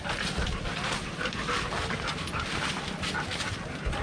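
Dog panting, with many short scattered clicks and crunches around it.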